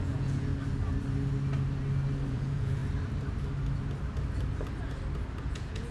Gdańsk, Polska - IKM piknik 3
Nagranie zrealizowane podczas pikniku Instytutu Kultury Miejskiej